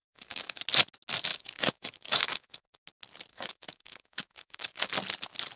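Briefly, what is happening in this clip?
Clear plastic wrapping of a sealed bag crinkling and crackling softly as a hand grips and turns it, in irregular bursts with short pauses.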